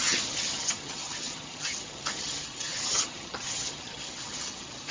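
Hands rubbing and patting aftershave onto freshly shaved skin: faint rubbing with a few soft pats spread through.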